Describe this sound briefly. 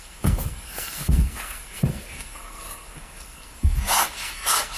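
Trigger spray bottle misting air freshener onto a car's floor carpet.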